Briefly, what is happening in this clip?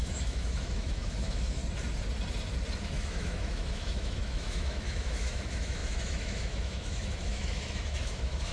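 Freight train tank cars, boxcars and a covered hopper rolling past close by: a loud, steady rumble of steel wheels on the rails.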